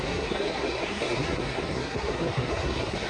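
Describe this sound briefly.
Airbus A380 jet engines running at low taxi power.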